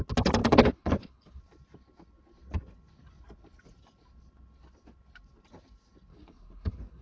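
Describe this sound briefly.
Handling noise at a workbench: wooden door stiles and a plywood panel knocked and set down, with scattered clicks and taps while glue is applied.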